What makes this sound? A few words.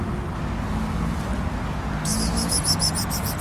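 bird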